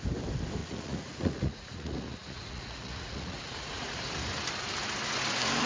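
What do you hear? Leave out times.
Light truck driving slowly past on a rough gravel road, its engine and tyres rumbling unevenly over the ruts.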